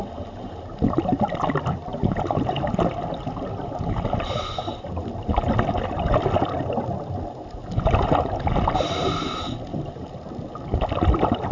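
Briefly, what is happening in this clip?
Scuba regulator breathing, heard underwater.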